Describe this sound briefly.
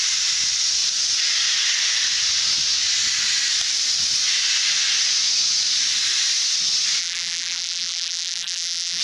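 Steam tank locomotive hissing steam steadily.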